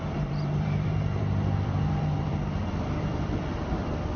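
Concrete mixer truck's diesel engine running steadily at low speed as the truck moves slowly, with a constant low engine hum.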